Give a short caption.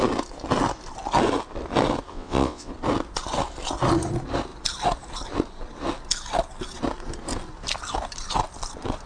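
A person biting and chewing a large block of white ice: many crisp crunches and scrapes in quick, irregular succession as mouthfuls are broken off.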